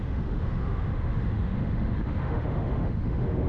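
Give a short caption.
Wind buffeting an action-camera microphone on a moving motorcycle, a steady loud rush with the bike's engine running underneath.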